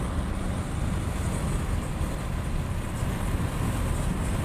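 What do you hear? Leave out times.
Steady road noise of a moving car, heard from inside: a low rumble of tyres and engine with a hiss on top.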